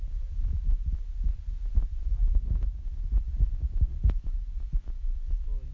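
Wind buffeting the phone's microphone: a loud, uneven low rumble that never lets up.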